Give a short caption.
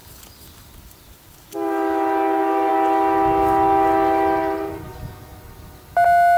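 Locomotive air horn blowing a series of long blasts for street crossings, one blast louder with train rumble under it. Between the first two long blasts, a different horn gives three short blasts.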